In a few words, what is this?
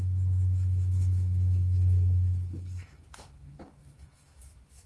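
hum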